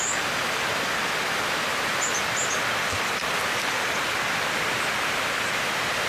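Outdoor bush ambience: a steady soft hiss of air, with a few faint, short, high bird chirps. Two light clicks come close together a little past three seconds in.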